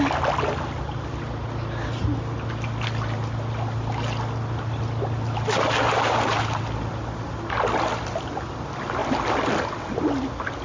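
Pool water lapping and splashing as a swimmer dives and kicks in a small above-ground pool. The loudest splash comes a little past halfway, with two smaller ones after it, over a steady low hum.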